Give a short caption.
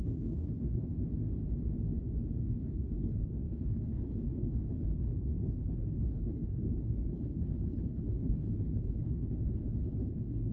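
Boeing 737-800 cabin noise: a steady, even low rumble of the CFM56 engines and airframe, heard from inside the cabin while the aircraft is on the ground.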